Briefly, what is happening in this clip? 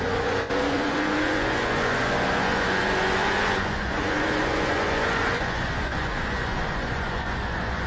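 Race car engine heard from onboard, accelerating hard with rising pitch.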